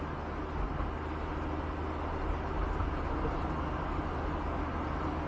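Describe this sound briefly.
Car running, heard inside the cabin through a dash cam.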